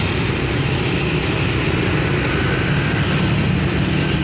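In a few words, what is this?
traffic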